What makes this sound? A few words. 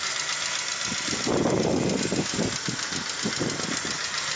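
car engine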